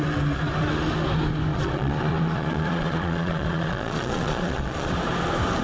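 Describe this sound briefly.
Jet ski engine running and revving up to drive a flyboard's water jet.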